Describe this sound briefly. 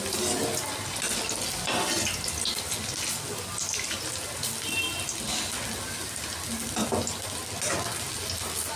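Moong dal fritters frying in hot oil in a metal kadai: a steady sizzle with frequent crackles and pops. Now and then a perforated steel skimmer clinks and scrapes against the pan as the fritters are moved.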